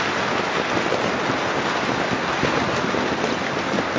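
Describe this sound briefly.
Dense, unbroken crackling of many firecrackers and fireworks going off at once, the countless small bangs merging into a steady, rain-like hiss.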